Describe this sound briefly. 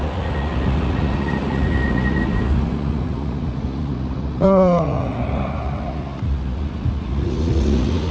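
Wind buffeting the microphone of a Teverun Fighter Supreme 7260R electric scooter riding along a road, with car traffic alongside.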